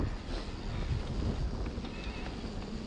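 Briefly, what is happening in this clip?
Wind noise rushing over the camera microphone of a moving mountain bike, with the tyres rumbling over a dirt and grass trail.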